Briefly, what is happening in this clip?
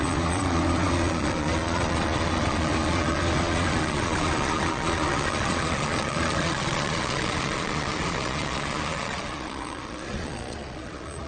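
Mobile truck crane's diesel engine idling steadily.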